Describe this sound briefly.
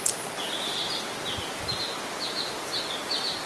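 Baby chicks peeping.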